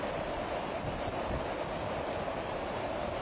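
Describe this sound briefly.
Steady rushing noise of engines and airflow, heard from an aircraft in flight alongside EA-6B Prowler jets.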